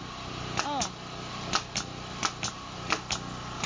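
Campbell Hausfeld pneumatic nail gun firing nails into OSB board, about eight sharp cracks spaced roughly half a second apart. A small engine runs steadily underneath.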